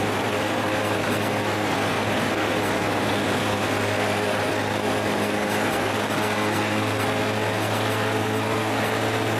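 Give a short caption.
Motorcycle engine running while the bike is ridden, under heavy wind rush on the microphone. The engine note climbs slowly as the bike pulls along.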